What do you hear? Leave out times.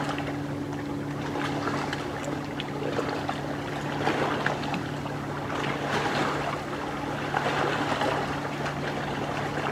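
Small lake waves lapping at the water's edge.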